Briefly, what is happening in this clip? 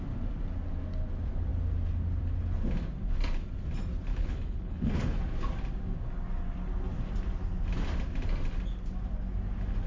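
Interior of an Alexander Dennis Enviro400 double-decker bus running: a steady low engine and drivetrain drone with a faint whine that shifts in pitch, and the body creaking and rattling now and then.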